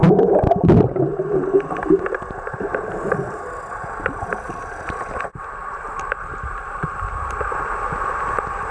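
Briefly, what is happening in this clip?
Sound picked up by a waterproof compact camera held underwater in shallow beach water.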